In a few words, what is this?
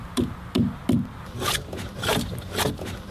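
adze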